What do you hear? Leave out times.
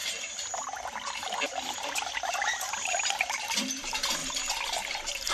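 Water splashing and trickling, with an uneven, busy texture.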